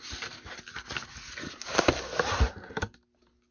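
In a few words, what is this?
cardboard box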